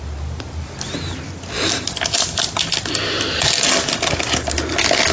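A Panini Mosaic football card pack's shiny wrapper being torn open and crinkled by hand. The crackling tears start about two seconds in and come in several bursts, loudest near the end.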